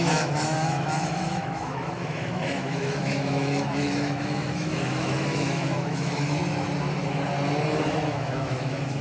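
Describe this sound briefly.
Several banger racing cars' engines revving as a pack of cars races around an oval track. The engine pitch rises and falls as drivers accelerate and lift, with a steady low drone underneath.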